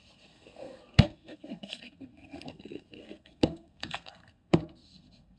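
Paper-and-foil lid of a Nissin Cup Noodle cup being peeled open: a crinkly tearing rustle broken by several sharp clicks.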